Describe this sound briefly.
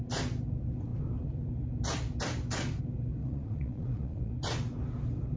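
Aerosol root cover-up hair spray given about nine short spritzes at the roots along the part, each a brief hiss, some coming in quick pairs.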